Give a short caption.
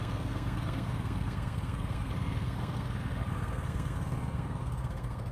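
Wood-Mizer LX55 portable band sawmill with its small engine running steadily while the band blade saws a board off a log.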